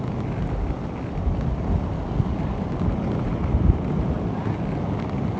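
Low rumble of wind buffeting a phone microphone while roller skating along a paved path, mixed with the rolling of the skate wheels, with a couple of louder gusts or bumps in the middle.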